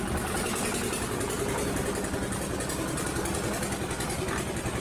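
Small boat's inboard engine, an exposed flywheel-type motor, running with a steady fast chugging.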